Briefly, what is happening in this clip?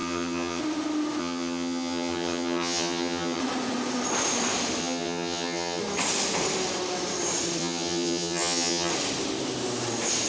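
Metro train pulling into a station: the traction motors' whine falls steadily in pitch as it slows, with regular wheel clacks over rail joints and a faint high wheel squeal.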